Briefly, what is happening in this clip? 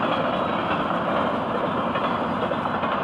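Florida East Coast Railway freight cars rolling past close by.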